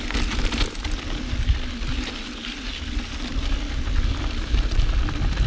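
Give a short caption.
Mountain bike riding along a dirt trail, heard from a camera on the bike: tyre noise and rattling, with heavy low rumble.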